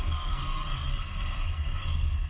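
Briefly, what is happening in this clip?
Rotax Junior Max 125cc single-cylinder two-stroke kart engine at racing speed, heard from onboard. Its pitch climbs along the straights and falls under braking for corners several times.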